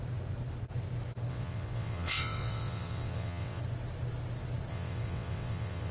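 A single clear clink of a hard object, ringing for about a second, over a low steady hum.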